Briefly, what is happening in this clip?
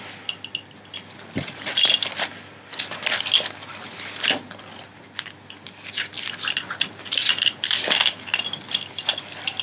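Metal buckles and fittings on an olive military chest rig clinking and jangling in irregular bursts as its straps and pouch flaps are handled, with rustling of the webbing and fabric.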